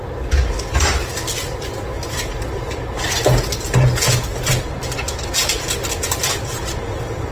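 Kitchen utensil handling: a spatula tapping and scraping as stuffed pepper rings are lifted off a parchment-lined tray, giving a string of short knocks and clicks, the loudest about halfway through. Under them runs a steady low hum.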